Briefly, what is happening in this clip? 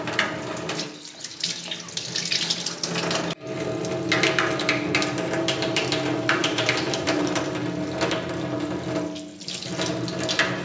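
Faucet water running into a stainless-steel sink while kokanee salmon fillets are rinsed under the stream.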